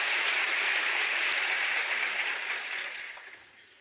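Audience applauding: the clapping is dense and steady, then dies away about three and a half seconds in.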